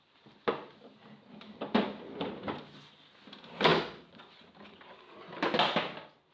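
Plastic lawn mower body being handled and tipped onto its side on a tiled floor: scattered knocks and scrapes, the loudest knock about three and a half seconds in and a longer clatter about five and a half seconds in.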